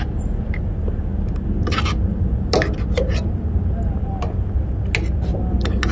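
Metal spoon clinking and scraping against a stainless steel frying pan as broth is spooned over the fish, a handful of light, separate clinks spread through, over a steady low rumble.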